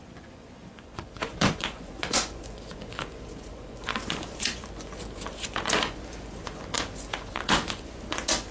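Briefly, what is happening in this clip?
Sharp irregular clicks and taps of small plastic eyelet pieces being popped out of their card and set down on a table, with metal bangles clinking.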